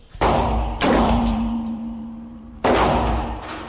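Revolver fired four times in an indoor shooting range, each shot echoing and dying away. The second shot follows quickly after the first, then there is a pause, and the last two come about a second apart.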